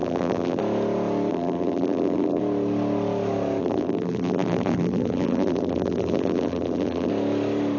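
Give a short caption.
Lifted Chevy mud truck's engine running hard under load as it pushes through deep floodwater.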